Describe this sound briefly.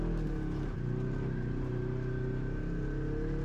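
Off-road vehicle engine running under load.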